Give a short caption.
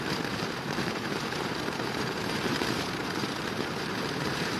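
Steady wind and road rush inside a motorcycle helmet at about 120 km/h into a strong headwind, heard through the helmet microphone, with no clear engine note standing out.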